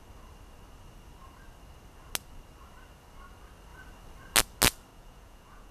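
Electric UV bug zapper snapping as insects strike its charged grid: one sharp crack about two seconds in, then two louder cracks in quick succession about four and a half seconds in.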